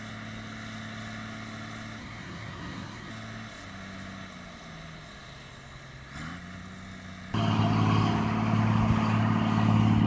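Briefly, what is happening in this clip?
John Deere tractors' diesel engines working hard under load as they try to pull a tractor out of mud, the engine note rising and falling as they rev.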